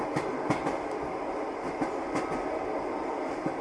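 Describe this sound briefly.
Moving passenger train heard from inside the carriage: a steady rumble of wheels on rails, with irregular clicks and knocks from the wheels and track.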